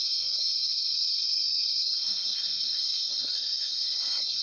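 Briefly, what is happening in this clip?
Steady chorus of insects chirring, a dense high-pitched drone.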